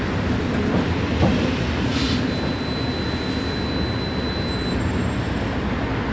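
Steady interior running noise of an articulated city bus. A thin, high-pitched squeal sets in about two and a half seconds in and holds for about two seconds.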